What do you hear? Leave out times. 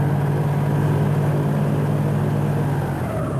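Airboat engine and propeller running at a steady pitch.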